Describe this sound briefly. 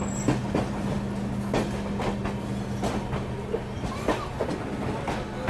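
Express passenger train running along the track, heard from on board: wheels clacking irregularly over rail joints, over a steady low hum.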